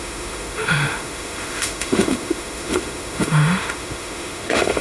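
A hand digging tool striking into soil and roots: a few small knocks, then one sharp strike near the end. A faint steady high whine runs under it, with a few soft short sounds.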